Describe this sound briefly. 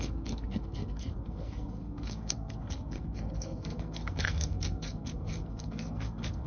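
Knife scaling a whole fish over a bucket: rapid crisp scraping strokes in quick runs with short pauses.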